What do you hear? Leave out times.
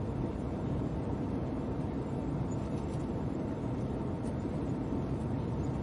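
Steady cabin noise of an airliner in flight.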